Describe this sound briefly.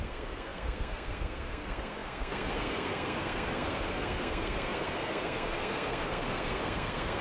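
Mountain stream (Tar Deresi) rushing over boulders.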